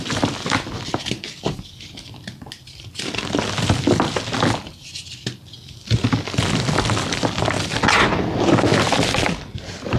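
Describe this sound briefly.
Gloved hands squeezing and crumbling reformed gym chalk.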